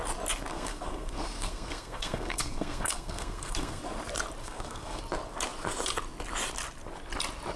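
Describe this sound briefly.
Close-miked eating of rice and curry by hand: chewing with many sharp, wet mouth clicks in quick, irregular succession.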